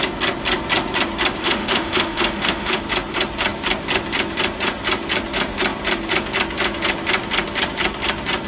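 Film projector running: a fast, even clicking of the film mechanism over a steady motor hum.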